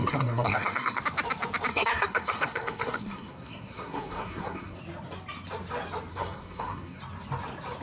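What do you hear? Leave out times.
Hens clucking in a crowded poultry room.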